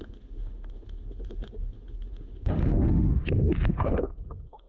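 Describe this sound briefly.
Muffled sea water gurgling and sloshing around a camera at the surface while snorkelling.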